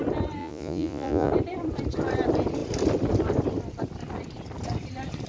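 Speech: an elderly woman talking, over a low wind rumble on the microphone.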